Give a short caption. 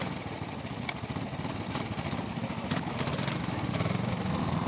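Classic Honda trials motorcycle engine running at low revs, its note rising and falling with short blips of throttle as the bike is ridden slowly over rocks.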